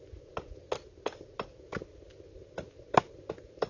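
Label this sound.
hand tool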